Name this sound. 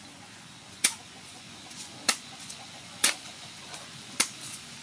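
cleaver chopping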